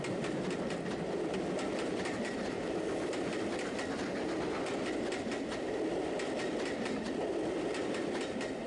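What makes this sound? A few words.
steam locomotive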